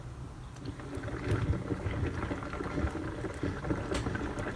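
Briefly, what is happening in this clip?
Homemade cardboard toy washing machine, a model of the Indesit WIUL103, on its rinse: water sloshing in the turning drum over a steady hum.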